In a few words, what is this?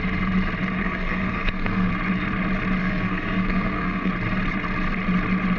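motorcycle engine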